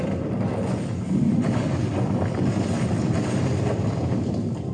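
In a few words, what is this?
rumble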